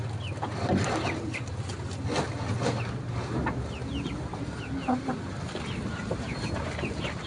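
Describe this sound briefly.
Chickens clucking in the background over many small scattered clicks and rustles.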